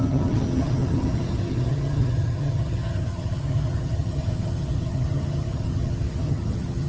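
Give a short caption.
Freight trains passing close by, with a steady low rumble of steel wheels on rail.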